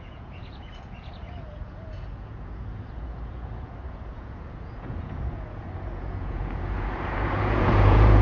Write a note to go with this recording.
In front of a small temple, Traffic Sound, Birds singing, Zoom H2n MS+XY